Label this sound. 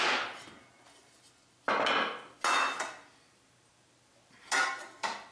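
hammer on metal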